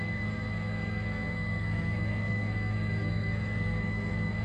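Helicopter running steadily: an even low drone with a thin high whine over it, no change throughout.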